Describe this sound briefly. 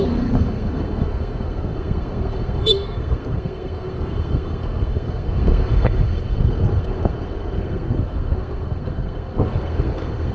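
Honda scooter cruising at about 45–50 km/h: steady engine and road rumble with wind buffeting the microphone.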